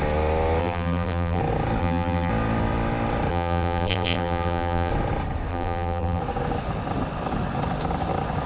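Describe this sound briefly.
Motor scooter engine running under way, heard from the rider's seat.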